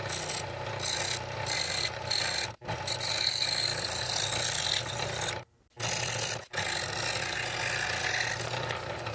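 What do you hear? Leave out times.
Scroll saw running, its fine blade cutting through thin wood. The sound drops out suddenly for brief moments several times.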